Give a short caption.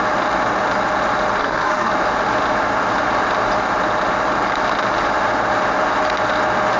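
Steady road noise of a vehicle driving at cruising speed, heard from inside the cabin: engine and tyre noise running evenly.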